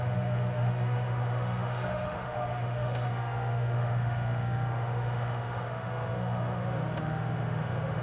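Backpack leaf blower's engine running steadily with a low drone and a rush of air, blowing dust off the road surface.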